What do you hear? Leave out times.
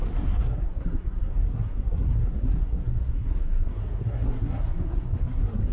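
Double-stack intermodal freight train's container well cars rolling past close by: a loud, steady rumble of steel wheels on the rails.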